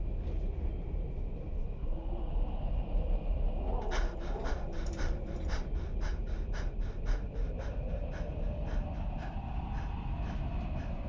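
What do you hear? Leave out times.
A man panting and gasping for breath as he comes round, over a steady low rumble.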